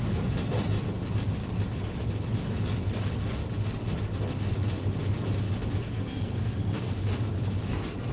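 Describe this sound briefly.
Electric tram running slowly along street rails laid in a brick-sett road: a steady low rumble with scattered clicks and clatter from the wheels on the track.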